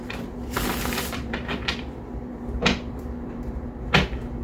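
A deck of tarot cards being shuffled by hand: a short rush of shuffling about a second in, then a few separate card snaps and taps.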